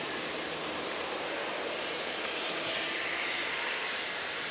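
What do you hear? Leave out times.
A Class 221 Super Voyager diesel train rushes past at speed alongside a rail head treatment train worked by Class 66 diesel locomotives, whose water jets hiss onto the rails.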